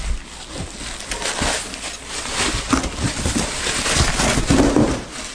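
Bubble wrap and plastic packaging crinkling and crackling as a bagged metal exhaust manifold is pulled from its box and unwrapped. The crackle grows loudest about four to five seconds in.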